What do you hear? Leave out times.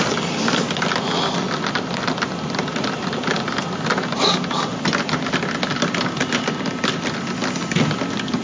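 Heavy rain pattering: many irregular sharp drop taps over a steady hiss.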